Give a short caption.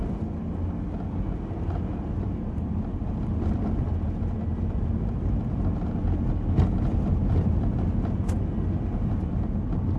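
A car driving, heard from inside.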